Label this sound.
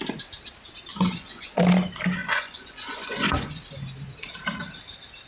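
insects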